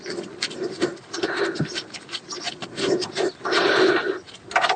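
A man's heavy, laboured breathing in long noisy breaths as he strains on a wrench at the brake caliper carrier bolts, with scattered sharp clicks from the tool, several close together near the end. He says the heavy breathing comes from a partially working lung after a motorbike crash.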